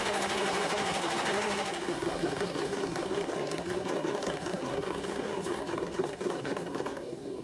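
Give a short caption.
Stuart triple-expansion model steam engine running at speed: a rapid, even clatter from its cranks, rods and valve gear.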